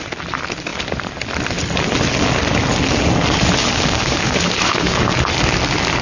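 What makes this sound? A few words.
burning oil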